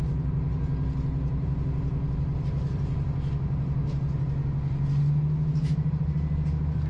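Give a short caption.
Diesel railcar engine running, heard from inside the passenger car.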